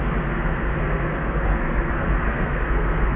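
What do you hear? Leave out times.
Steady layered sleep noise: a soft, muffled hiss over a heavy deep rumble.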